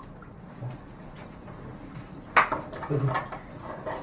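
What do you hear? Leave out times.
Water sloshing and dripping in a drain while it is scooped out.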